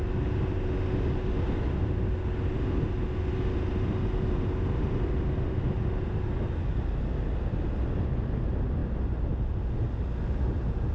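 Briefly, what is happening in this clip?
Car driving along a paved road: a steady low rumble of engine and tyres.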